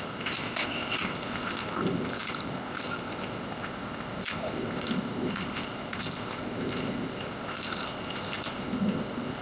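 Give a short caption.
Close-up chewing of soft, creamy chicken Alfredo pasta: quiet wet mouth sounds broken by scattered sharp clicks and smacks.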